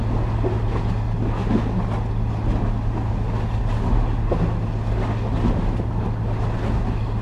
Kos, Greece, at sea level